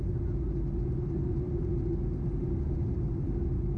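Steady cabin noise of a Boeing 737-800 in flight, heard from a window seat by the wing: a deep rumble from the CFM56-7B engines and the airflow, with a steady hum on top.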